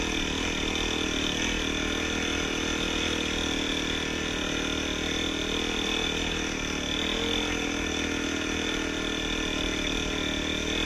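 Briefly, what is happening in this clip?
Quad bike engine running steadily under throttle, heard from the rider's seat.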